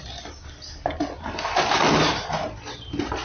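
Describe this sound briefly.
Cardboard shipping box being opened by hand.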